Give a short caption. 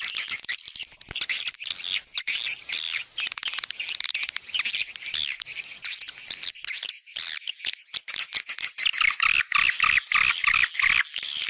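Dense, continuous chattering and chirping of many swiftlets: a swiftlet lure recording, played to draw swiftlets in to nest.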